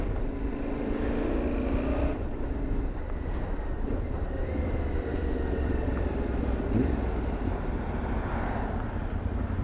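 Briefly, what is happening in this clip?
Yamaha Ténéré 700's parallel-twin engine pulling a motorcycle through its stock exhaust, a brand-new engine still being run in. Revs rise and fall as it is ridden, over a rush of wind noise.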